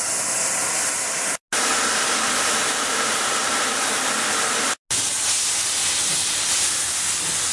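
Steam locomotives hissing loudly as steam blasts from their open cylinder drain cocks, in three spliced clips, each change marked by a brief cut to silence about one and a half and four and a half seconds in.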